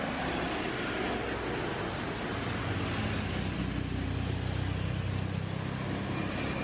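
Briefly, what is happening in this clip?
City buses driving past on a wet road.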